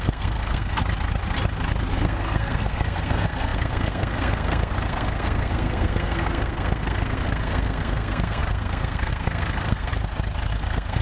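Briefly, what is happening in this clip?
Farm tractor's diesel engine running steadily at a low, even speed, with no revving or change.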